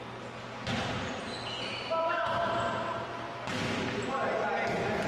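A volleyball struck by players' hands and arms several times during a rally, each hit a sharp slap echoing in a gym, with players calling out between hits.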